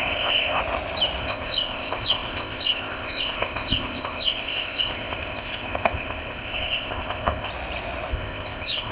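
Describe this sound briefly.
Wild birds calling in the open.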